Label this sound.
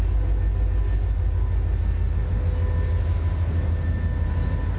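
freight train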